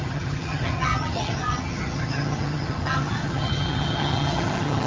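Steady low rumble of street traffic going by. Brief snatches of background voices come about one and three seconds in.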